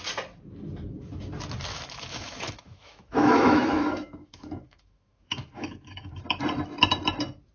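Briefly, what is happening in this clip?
Kitchen handling sounds: rustling and crinkling with knocks and clatter as dark bread is fetched.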